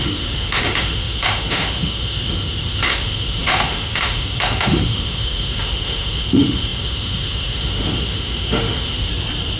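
Room tone with a steady high-pitched hiss, broken by a few scattered light clicks and rustles, mostly in the first half, from sheets of paper being handled.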